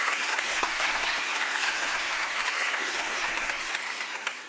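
Audience applauding, dense and steady, fading out near the end.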